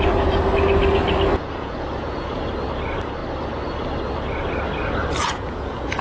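A steady drone with one held tone and a low rumble cuts off abruptly about a second in, leaving quiet outdoor riverside background with faint bird chirps. A sharp knock near the end, then a smaller one, as a hand touches the action camera.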